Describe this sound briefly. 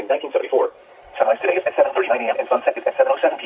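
NOAA Weather Radio broadcast voice reading the weather report, heard through a weather radio's small speaker, thin and narrow in tone.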